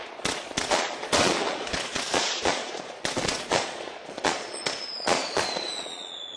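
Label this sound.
fireworks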